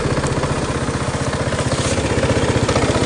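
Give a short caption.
Aprilia Sportcity 250 i.e. scooter's fuel-injected single-cylinder engine idling steadily in sub-zero cold.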